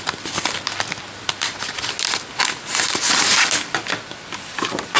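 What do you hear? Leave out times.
Clear cellophane packaging crinkling and paper sheets rustling as planner stickers and inserts are taken out and handled, in short irregular bursts.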